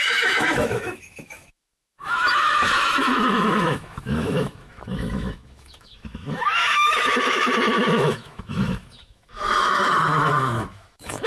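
Horse neighing: a series of about four loud whinnies, each a second or two long and falling in pitch as it trails off, separated by short pauses, with another starting near the end.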